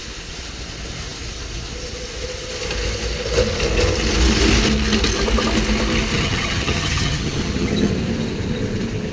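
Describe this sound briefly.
Motorised LEGO train locomotives running on plastic LEGO track: a continuous motor whir and wheel rattle.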